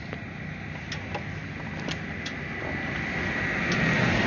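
Motorcycle engine running at low road speed, with wind on the microphone and a few light clicks; the engine noise swells louder near the end.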